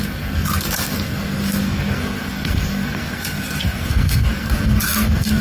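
Eating sounds: two people chewing fried chicken and rice, with scattered light clicks and scrapes of a spoon and fork against food boxes and soft low thumps near the end, over a steady low hum.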